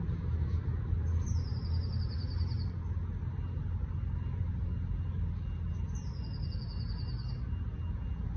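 A songbird sings twice, each phrase a high trill about two seconds long that steps down in pitch, over a steady low rumble.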